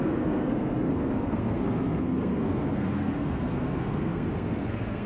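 A loud, steady rumble of aircraft engine noise heard from inside an exhibition marquee, easing slightly partway through.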